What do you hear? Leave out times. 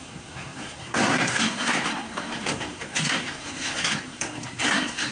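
Stainless-steel flue pipe parts scraping and knocking together as a coupling piece is slid onto a double-walled insulated T-piece.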